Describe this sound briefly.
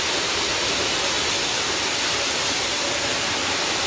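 Narrow-gauge Garratt steam locomotive approaching with its train.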